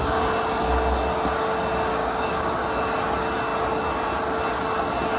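ProTeam Super Coach commercial vacuum running steadily with a constant motor whine while its floor tool is pushed over carpet. A brief low thump comes just after the start.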